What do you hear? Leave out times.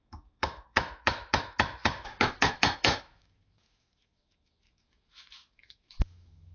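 Hand restoration work on a small rusted pocket knife: a run of about ten quick rubbing strokes.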